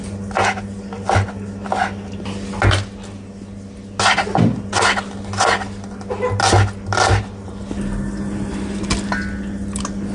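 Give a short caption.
A kitchen knife chopping garlic on a wooden cutting board.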